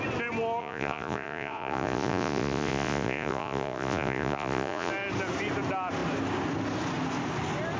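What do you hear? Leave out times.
A field of IMCA Modified dirt-track race cars with V8 engines running hard around the oval, a loud, steady engine noise that swells and eases as the pack comes past and moves away. A man's voice.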